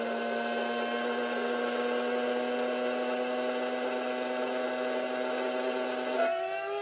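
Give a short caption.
Onboard sound of a 1994 Williams FW16 Formula One car's Renault V10 at high revs.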